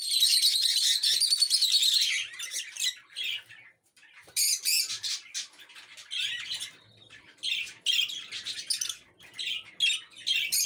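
Budgerigars chattering in a cage: a dense, high warbling chatter that thins to scattered chirps in the middle and thickens again near the end.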